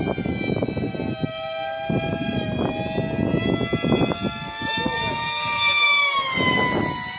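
Radio-controlled model planes, among them a model F-117 jet, flying overhead: a steady high whine from their motors, the pitch sliding slowly up and down as they pass. Wind rumbles on the microphone underneath.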